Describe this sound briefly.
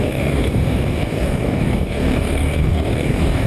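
Onboard sound of a racing kart at speed: its engine running hard and steadily under a heavy low rumble, with no big change in level.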